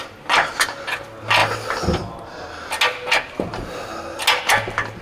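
Sharp, irregular clicks and light knocks, a couple a second, from a transmission jack and the auxiliary transmission it carries being worked into place under a truck.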